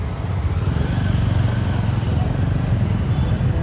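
Steady low rumble of road traffic outside a busy entrance.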